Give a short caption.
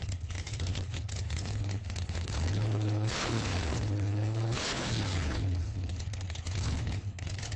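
Supercharged V8 of a 916-horsepower T-bucket hot rod, running loud with a lumpy, loping idle through open zoomie headers.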